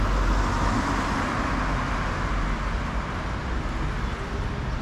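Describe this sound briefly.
Road traffic.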